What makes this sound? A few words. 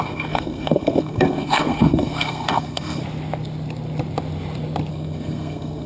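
fishing gear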